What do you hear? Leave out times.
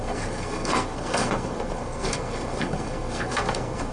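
The plastic cabinet of a Sony FH-B50CD stereo receiver being slid down over its metal chassis and pressed into place: scraping and rubbing with a long series of sharp clicks and knocks.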